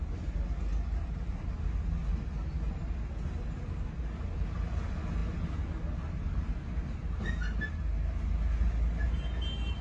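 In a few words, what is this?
rumble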